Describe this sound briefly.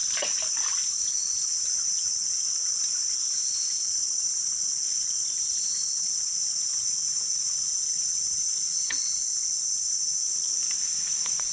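A steady, high-pitched drone of insects throughout.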